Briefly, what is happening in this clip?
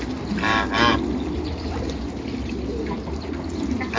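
Farmyard fowl calling off and on: about seven short calls spread across the stretch.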